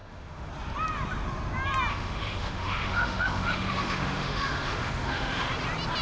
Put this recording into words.
Standing next to Elementary school, Students are playing games, Construction noise from afar.Sony PCM D50